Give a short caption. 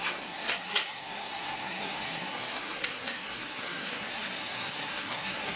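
Steady machine noise from a rubber injection molding machine running.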